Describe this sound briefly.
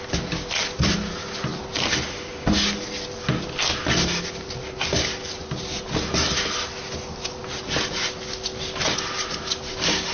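Hand-kneading bread dough on a floured work surface: irregular soft thuds and knocks with rubbing.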